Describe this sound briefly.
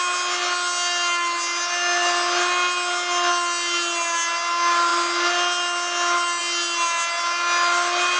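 Handheld rotary tool on a homemade copy milling machine, running at a steady high whine while its bit cuts a turning wooden lure blank, with an even, rasping cutting noise throughout.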